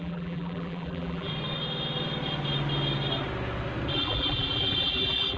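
Street traffic: a vehicle passes with a swelling rumble and sounds a high-pitched horn twice, first in short broken blasts about one and a half seconds in, then in one longer blast that cuts off near the end. A steady low hum runs underneath.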